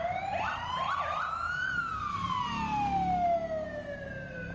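A police escort siren wails in one slow rise of about two seconds and a longer fall. In the first second and a half a second siren adds quicker whoops. Vehicle engines rumble underneath, loudest about three and a half seconds in.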